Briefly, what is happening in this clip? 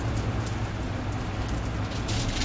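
Aluminium foil crinkling in a few short rustles as it is handled around a toast, over a steady low hum and an even crackling hiss.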